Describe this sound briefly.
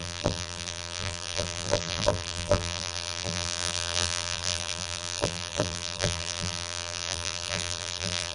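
Corned beef and red onions sizzling steadily in a metal wok.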